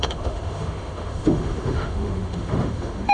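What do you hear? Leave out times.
Steady wind and water noise around a small boat, with wind on the microphone and a few light knocks.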